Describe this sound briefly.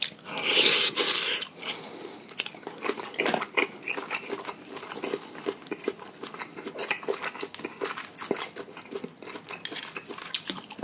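A person eating noodles close to the microphone.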